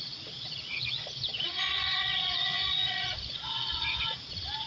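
Electric motors of a YIGONG YQ258C RC excavator whining in steady pitched bursts as the arm and bucket work. One long whine starts about two seconds in, a shorter higher one follows, and another begins near the end. Birds chirp faintly in the background.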